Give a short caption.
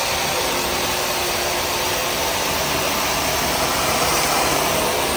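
Carpet-extraction wand, a Vantool 14SS with a hybrid glide head, drawing air and water out of the carpet under strong vacuum as it is worked across the pile.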